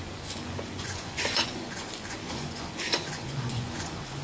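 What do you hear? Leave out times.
Parts of a clear plastic salt grinder being handled and taken apart: scattered light clicks and taps of plastic pieces and small metal parts at irregular intervals.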